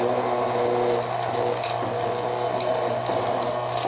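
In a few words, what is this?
toy vacuum cleaner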